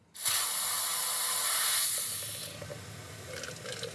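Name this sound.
aerosol spray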